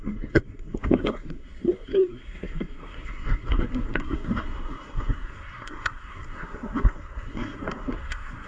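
Swimming-pool water heard from underwater: a muffled low rumble with bubbling and many irregular small clicks and pops as swimmers move nearby.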